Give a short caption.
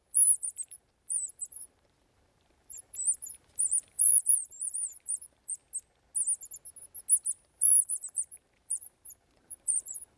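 Mouse-squeak predator call of wood and metal blown in irregular series of short, very high, thin squeaks, each rising and falling in pitch, imitating a mouse to lure foxes and other predators.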